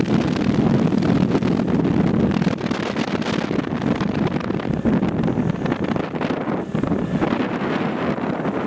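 Wind rushing over the microphone of a camera mounted on a Buell Ulysses XT motorcycle at road speed, with the bike's engine and tyre noise underneath in a steady, dense rumble.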